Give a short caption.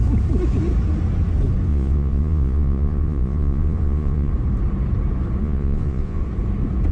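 Steady engine and road noise of a moving car, heard from inside the cabin.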